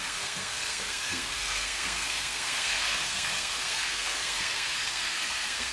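Ground meat sizzling in a hot frying pan as it is stirred with a wooden spatula: a steady, even hiss.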